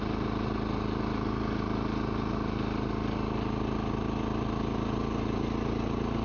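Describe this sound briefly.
Two-stage snowblower's gas engine running at a steady speed while the machine clears snow.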